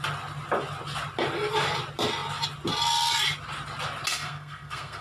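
Metal slotted spatula clinking against the wok and a bowl while fried anchovies are scraped off it, several sharp taps roughly a second apart, with a short scraping rasp about two and a half seconds in.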